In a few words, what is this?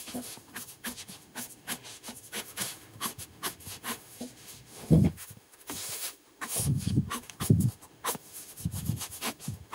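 pen on paper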